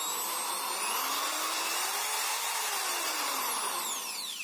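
The corded AC motor of an iBell electric screwdriver whining as its variable-speed trigger is squeezed. It speeds up through the first second, runs steadily at high speed, then winds down near the end as the trigger is let go.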